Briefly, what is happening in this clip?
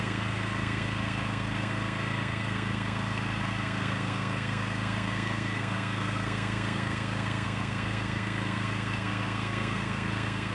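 Small single-cylinder gasoline engine on the scale trailer's gooseneck running steadily at a constant speed, with no change in pitch or level.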